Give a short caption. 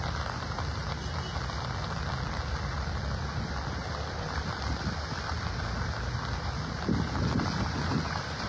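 Steady rain falling, an even hiss over a low rumble.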